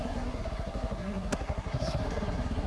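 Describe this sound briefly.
Honda CRF300 Rally's single-cylinder engine being ridden slowly over a rough dirt track.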